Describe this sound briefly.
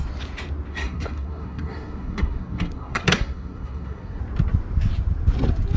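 Scattered clicks and knocks of something being handled.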